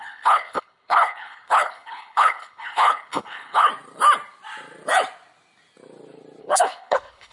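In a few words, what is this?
dog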